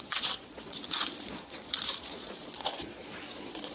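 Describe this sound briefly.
Biting into and chewing a crunchy lime-and-pepper tortilla chip.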